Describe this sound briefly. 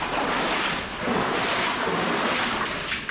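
Steady rushing, sloshing noise of people walking through a wet, partly flooded mine tunnel, with a few brief louder knocks or splashes.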